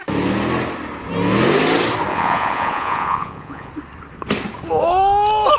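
Ford Mustang doing a burnout: the engine revs, rising in pitch a second or two in, over the hiss and squeal of the spinning rear tyre. It cuts off abruptly near the end.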